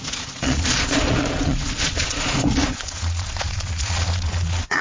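Plastic cling film wrapped around a sandwich crinkling as it is handled and turned over in the hands: a run of small crackles that stops abruptly near the end.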